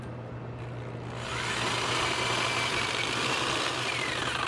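Corded Black & Decker electric drill starting about one and a half seconds in and running at speed, its motor whine rising as it spins up, holding, then falling as it slows near the end while driving a screw into a wooden post.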